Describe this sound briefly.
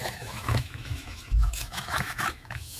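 Card stock being handled and folded, with a bone folder scraping along the creases and tapping on the cutting mat: irregular rustles, scrapes and sharp ticks.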